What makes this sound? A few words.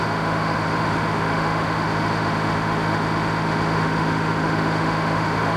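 sawmill engine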